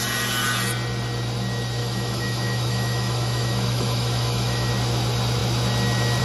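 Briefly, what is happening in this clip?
Sliding table saw running.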